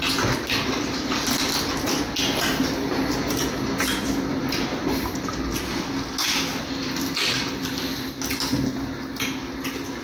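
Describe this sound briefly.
Close-up eating sounds of two people eating fufu and egusi soup with their hands: irregular wet chewing and mouth clicks and fingers working the food on the plates, with a few louder clicks, over a steady low hum.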